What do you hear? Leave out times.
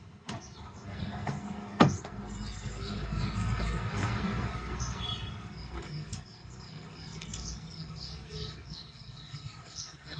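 Hands working a twin-tub washing machine's plastic drain valve loose: scattered small clicks and rattles of plastic.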